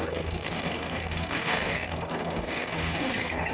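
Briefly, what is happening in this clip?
Daiwa Caldia LT 2500S-XH spinning reel being cranked while playing a hooked fish on a bent light jigging rod, its gears and line roller giving a soft whirring, ratcheting sound. A steady low hum runs underneath.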